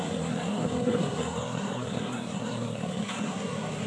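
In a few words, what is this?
motorcycle engine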